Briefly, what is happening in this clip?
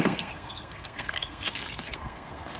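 Sharp metallic click as a hand sets the rail probe of a Krab-S-Light manual track-measuring trolley.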